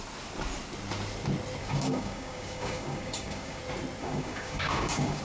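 A flat mop being pushed over a laminate floor, with quiet rubbing and a few soft knocks. The loudest knock comes about four and a half seconds in.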